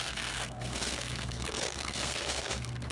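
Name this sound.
snack packet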